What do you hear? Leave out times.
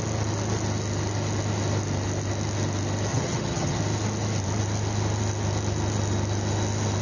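Bajaj Pulsar 220 single-cylinder motorcycle engine running under way at low speed, with a steady hum and wind rush.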